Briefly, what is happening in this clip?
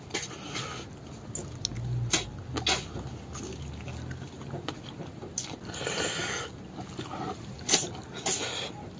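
A man chewing mouthfuls of rice and curry eaten by hand, picked up close by a clip-on microphone: irregular wet mouth clicks and smacks with some breathing.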